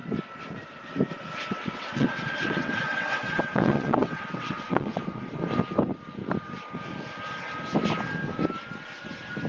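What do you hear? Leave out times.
Two radio-controlled model J-10 jets flying overhead, their engines two steady high whines that drift up and down in pitch independently of each other. Irregular gusts of wind thump on the microphone throughout.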